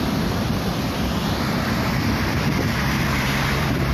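Steady roar of a river in flood after heavy rain, muddy water rushing under the bridge, with wind buffeting the microphone. A low vehicle engine hum joins about three seconds in.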